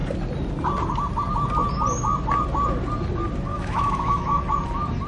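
Caged zebra doves (perkutut) cooing: long strings of short, quick staccato notes at about five a second, one run after another.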